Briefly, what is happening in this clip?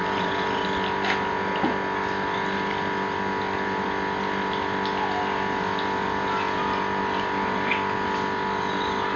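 Abyssinian cats eating tuna and cabbage from a stainless steel bowl: faint chewing and licking clicks.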